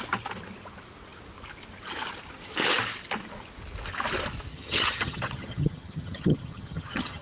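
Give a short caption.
Muddy water bailed from a shallow ditch with a plastic bucket: each scoop is flung out with a short splash. One splash comes early.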